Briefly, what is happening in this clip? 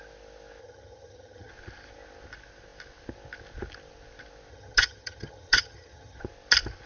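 Airsoft pistol fired in short bursts.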